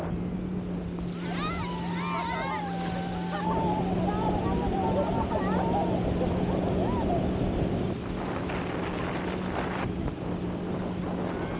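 Towing motorboat's engine running with a steady low hum under the rush of water and wind on the microphone as an inflatable banana boat is pulled across the sea. The riders cry out and laugh excitedly about one and a half seconds in and again near the end.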